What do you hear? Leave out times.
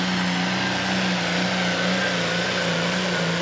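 Turbocharged diesel Pro Stock pulling tractor running wide open under load as it pulls the weight sled.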